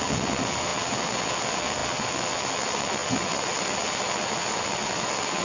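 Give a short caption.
Heavy rain pouring steadily onto leafy garden plants and ground, a dense even hiss.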